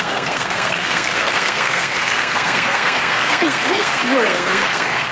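Studio audience laughing and applauding in one continuous wash of crowd noise that dies down near the end. A short vocal sound with sliding pitch comes about three and a half seconds in.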